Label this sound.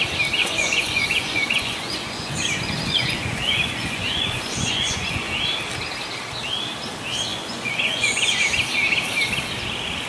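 bird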